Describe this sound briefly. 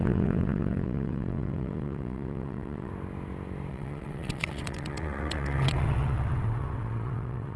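Motor vehicles passing on the road.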